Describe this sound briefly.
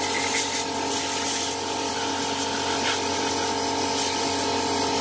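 Compressed air from a blowgun hissing through the pressure washer's water pump head, blowing out brake cleaner and loosened debris. An air compressor hums steadily underneath.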